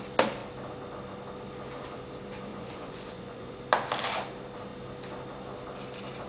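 Small clicks and knocks from hands handling a hard plastic mussel-shell lure and a plastic bait dish on a tray: two sharp clicks right at the start, a short clatter about three and a half seconds in, then a few faint ticks.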